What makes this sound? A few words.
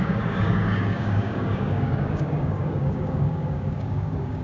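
engine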